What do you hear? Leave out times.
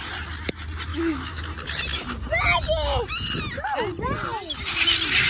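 A flock of silver gulls squawking as they crowd around someone feeding them.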